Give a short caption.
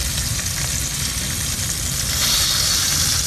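Battered bowfin pieces deep-frying in hot oil in a pan, a steady sizzle that swells louder a few times.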